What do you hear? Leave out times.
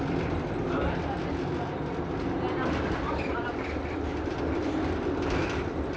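Mercedes-Benz Citaro G articulated city bus standing at idle: a steady low hum with several constant tones.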